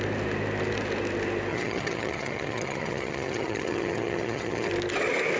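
Motorcycle engine running steadily over a constant hiss, its pitch creeping up slightly. About five seconds in, a sudden loud noisy burst breaks in as the bike goes down on the wet road.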